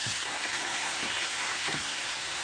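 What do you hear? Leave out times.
Minced beef sizzling in hot oil in a pan, with a spatula scraping and clicking against the pan as the meat is broken into crumbles.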